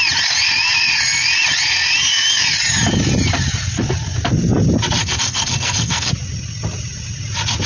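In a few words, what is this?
sander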